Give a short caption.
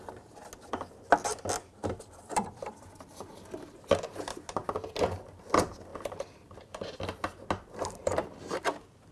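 A plastic fuel pump module knocking, clicking and scraping against the fuel tank opening as it is worked down into the tank by hand, in irregular taps with a few louder knocks.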